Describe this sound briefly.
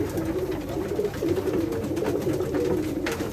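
A flock of Pakistani high flyer pigeons cooing continuously in a small enclosed loft, many overlapping calls at once, with scattered light clicks.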